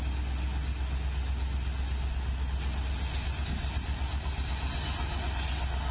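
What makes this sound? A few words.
diesel locomotive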